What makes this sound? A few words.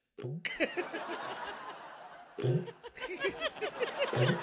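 audience laughter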